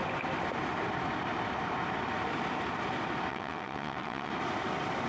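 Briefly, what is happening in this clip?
Fire department aerial ladder truck's diesel engine running steadily while parked with its ladder raised, a constant drone with a faint steady hum.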